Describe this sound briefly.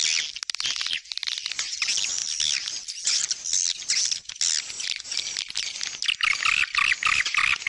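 Swiftlet lure recording: a dense chorus of fast, twittering swiftlet chirps that goes on without a break, played to attract swiftlets to a nesting house.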